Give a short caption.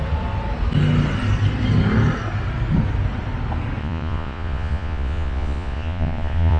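Town-street traffic: car engines running and passing in a continuous low rumble.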